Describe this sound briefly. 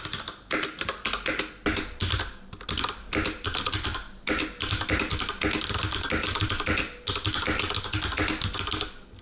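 Typing on a Ducky Shine 3 TKL mechanical keyboard with tactile, non-clicky Cherry MX Brown switches: a fast, continuous patter of keystroke clacks, with brief pauses now and then.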